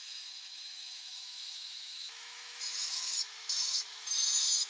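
Electric angle grinder running with a steady whine, then, about two seconds in, cutting into stone in four short passes, each much louder and harsher than the whine between them.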